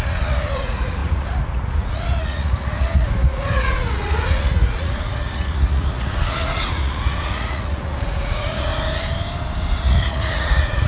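A 5-inch FPV racing quadcopter flying close by on DAL Fold F5 folding 5.1-inch props, its motors and props whining in a pitch that wavers up and down with throttle, dipping briefly near the middle. The props sound like ordinary rigid props, with no flutter.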